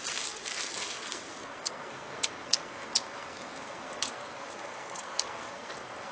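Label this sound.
deep frying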